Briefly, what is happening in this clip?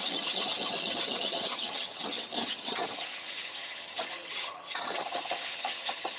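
Egg fried rice sizzling in a wok over a high gas flame, with a metal ladle scraping and knocking sharply against the wok at irregular intervals as it is tossed and stirred.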